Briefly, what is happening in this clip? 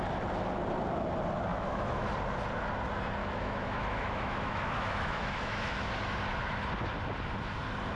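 A motorcycle riding through city traffic.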